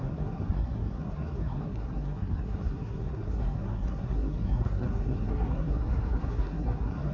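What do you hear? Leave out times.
A vehicle driving over a desert dirt track: a steady low rumble of engine, tyres and wind without letup.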